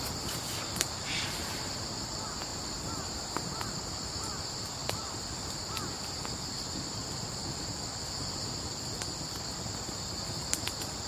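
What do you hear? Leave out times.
Steady high-pitched chorus of insects, with a few sharp clicks and light knocks scattered through it.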